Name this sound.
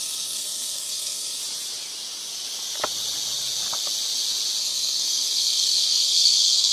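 insects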